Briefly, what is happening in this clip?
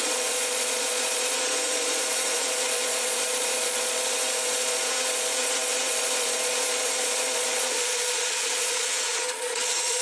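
Metal lathe running steadily while turning a small metal part with a carbide cutting tool, a steady hum with several constant tones.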